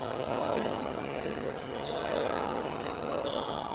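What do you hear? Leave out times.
Table tennis balls clicking off tables and paddles from games around a large, echoing hall, over a murmur of voices.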